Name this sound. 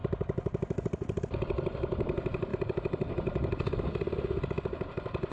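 minibike engine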